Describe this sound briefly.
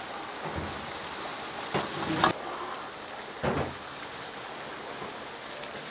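Restaurant kitchen work.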